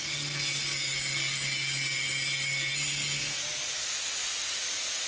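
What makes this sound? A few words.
angle grinder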